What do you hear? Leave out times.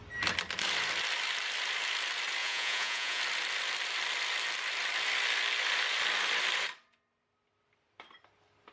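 Metal clinks, clicks and knocks of hand tools and drivetrain parts as a rear axle is fitted back into the car.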